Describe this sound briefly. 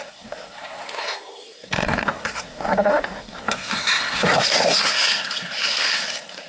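Bicycle and its handlebar camera jolting hard: several sharp knocks and rattles.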